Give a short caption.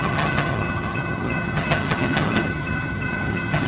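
Freight train of tank cars rolling past at steady speed, wheels clicking and clacking over the rail joints with a continuous rumble. Steady high-pitched ringing tones hold throughout.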